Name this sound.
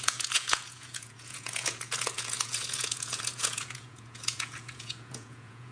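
plastic packet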